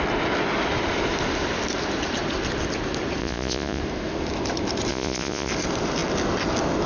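Steady wind noise on the microphone mixed with beach surf, with a few faint ticks of a fillet knife cutting through a mullet's scaly skin; it all stops abruptly near the end.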